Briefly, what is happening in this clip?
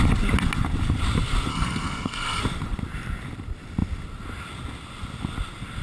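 Rossignol skis sliding and scraping over packed snow at speed, mixed with wind rushing over the microphone, rising and easing through the turns.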